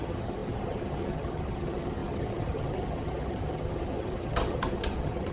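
Tarot cards being shuffled in the hands over a steady low room hum, with a few sharp card snaps about four seconds in.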